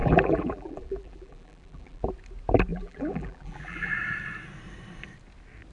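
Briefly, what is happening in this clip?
Scuba diver breathing through a regulator underwater.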